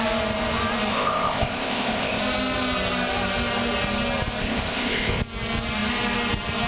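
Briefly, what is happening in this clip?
Mini hexacopter's electric motors and propellers running steadily, heard up close from on board, with the higher whine wavering in pitch as the throttle changes.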